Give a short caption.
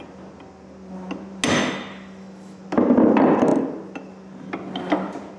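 A hammer strikes a flat chisel bit set in a hatchet head's eye, driving out the old wooden handle.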